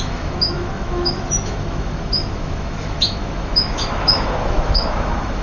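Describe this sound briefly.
European goldfinches of the large 'major' race calling.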